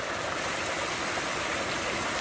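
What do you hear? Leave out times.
Water of a shallow stream spilling over a small stepped weir: a steady, even rush.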